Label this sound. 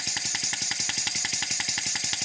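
model steam engine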